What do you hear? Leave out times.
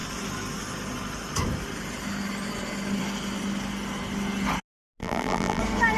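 Baling machinery running.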